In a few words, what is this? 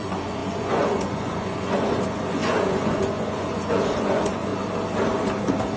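vacuum cleaner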